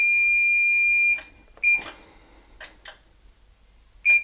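Continuity beeper of a Fluke 1664 FC installation tester, sounding as the test leads are shorted together at the earth bar to zero them. One steady high beep stops about a second in. After it come a few clicks of the probe and two short beeps, one near the middle and one near the end.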